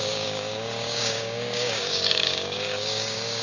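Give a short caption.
Backpack brush cutter engine running as its blade cuts through thick grass, the engine speed rising and falling repeatedly.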